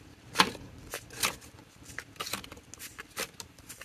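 Paper ink swatch cards being flipped through by hand and set down on a desk: a series of light paper rustles, flicks and taps, the loudest about half a second in.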